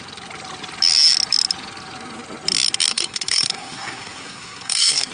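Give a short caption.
Trolling reel buzzing and clicking in repeated short bursts as a hooked king salmon pulls against the drag while it is reeled in, over the steady hum of the boat's engine.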